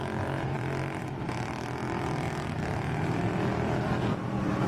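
Engines of several stock cars running together in a steady drone as they push a giant ball across a dirt arena.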